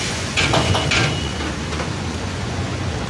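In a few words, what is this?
wok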